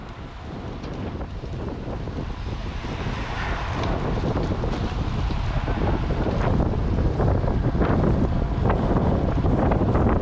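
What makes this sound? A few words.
wind noise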